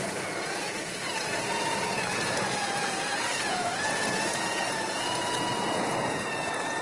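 Electric drive motor and gearbox of a 1/8-scale RC trail truck whining as it crawls, the pitch dipping and rising with the throttle. Dry leaves crackle under the tyres.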